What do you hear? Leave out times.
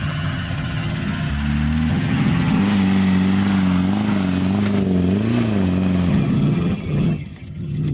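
Off-road 4x4's engine revving hard under load, its pitch climbing and wavering while held high.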